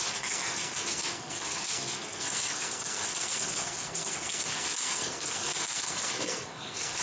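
Crinkly rustling and scattered clicks of a biscuit packet being handled, with one sharper click about four and a half seconds in.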